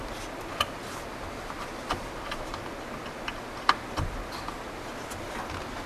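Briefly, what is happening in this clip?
Scattered light clicks and taps with faint handling rustle as a bow-style headliner's cardboard rear edge is pressed into the roof's retainer clips.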